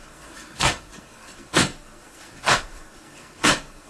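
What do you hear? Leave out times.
Body percussion.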